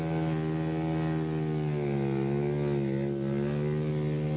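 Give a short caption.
Motorcycle engine running at steady revs under load while the sack-laden bike is pushed through thick mud.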